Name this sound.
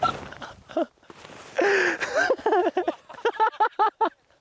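laughter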